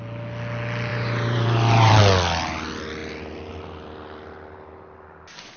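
Airplane fly-by: an engine drone grows louder, drops in pitch as it passes about one and a half seconds in, then fades and cuts off suddenly near the end.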